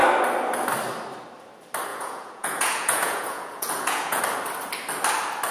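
Table tennis multiball drill: the celluloid-type ball clicks sharply off the bats and the table in quick succession, about two or three hits a second, as backspin balls are fed and returned with backhand topspin. The tail of a louder sound dies away before the clicking starts, about two seconds in.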